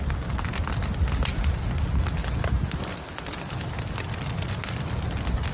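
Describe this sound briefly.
Brush-pile bonfire of branches and green boughs crackling, with irregular sharp pops over a low rumble.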